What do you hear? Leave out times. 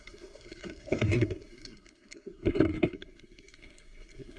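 Muffled underwater sound picked up by a camera during a dive.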